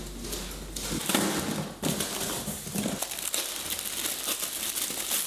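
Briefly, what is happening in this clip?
Tissue paper crinkling and a cardboard box rustling as a parcel is opened and unpacked by hand.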